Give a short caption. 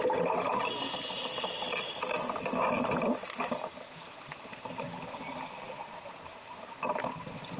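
Scuba regulator exhaust bubbles heard underwater through a sealed camera housing.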